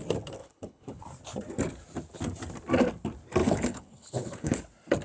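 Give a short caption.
Removable bonnet of a race car being rocked and lifted off its front clips by hand.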